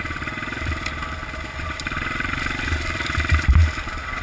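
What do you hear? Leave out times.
Honda CRF100F dirt bike's small air-cooled four-stroke single-cylinder engine running while riding, with several short low thumps.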